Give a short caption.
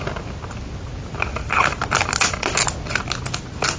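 Fingers picking and peeling plastic wrapping and a sticky security strip off a DVD case.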